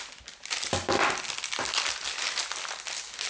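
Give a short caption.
Clear plastic bag crinkling and rustling as a toy part is pulled out of it.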